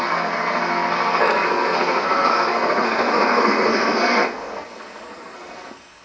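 Film soundtrack playing from a television: a dense noise that grows louder, then stops abruptly about four and a half seconds in, leaving a quieter steady background.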